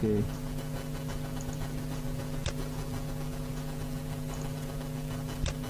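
Two sharp computer mouse clicks about three seconds apart, over a steady low hum.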